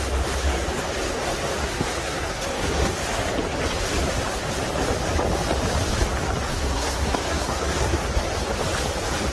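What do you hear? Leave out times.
Steady rush of sea water and wind buffeting the microphone aboard a small fishing boat under way, with a faint steady hum of its engine underneath.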